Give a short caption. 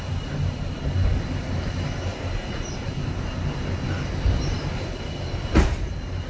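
Inside a funicular cable car running downhill: a steady low rumble of the car on its rails.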